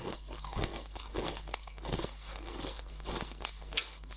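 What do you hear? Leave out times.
Close crunching bites and chewing of a frozen disc of sweet honey ice, with many sharp cracks as pieces break off between the teeth. A steady low hum runs underneath.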